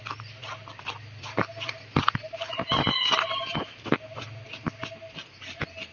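A chicken calls once, about two and a half seconds in, over footsteps on a stone and gravel path. A short low chirp repeats about once a second.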